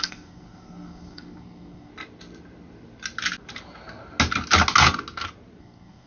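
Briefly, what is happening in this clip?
Hard plastic clicking and snapping as a DX Engine-Oh transforming robot toy's parts are folded and clicked into place by hand, in about six short flurries of clicks and rattles with pauses between.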